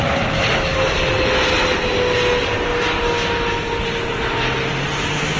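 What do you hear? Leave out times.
Boeing 777-300ER's twin GE90-115B turbofans on landing approach: a loud, steady jet roar. A whine in it falls in pitch as the airliner passes.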